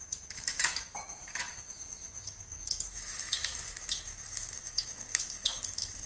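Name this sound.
sizzling ghee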